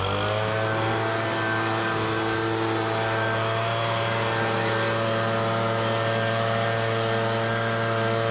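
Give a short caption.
Gas-powered handheld leaf blower.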